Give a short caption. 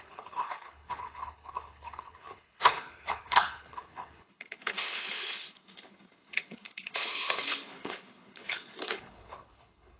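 Hand cutting of a thin aluminium composite panel sheet with a blade: irregular scraping and scoring strokes.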